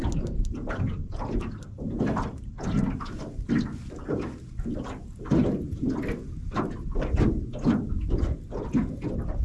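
Small waves slapping against the hull of a metal fishing boat in quick, irregular knocks about twice a second, with a low rumble of wind on the microphone.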